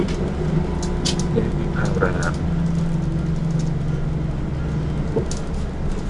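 Inside a moving city bus: a steady low drone of the bus running, with a few short rattles and knocks, the clearest about a second in and about five seconds in.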